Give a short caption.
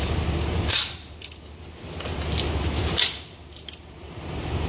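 .22 long rifle AR-style short-barreled rifle with a 4-inch barrel firing semi-automatic: about two dozen sharp cracks.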